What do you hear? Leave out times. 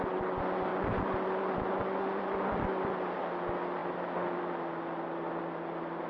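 Airflow rushing over the wing camera of an RC PT-19 scale model as it comes in to land.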